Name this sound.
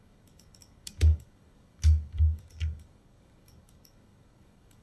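computer mouse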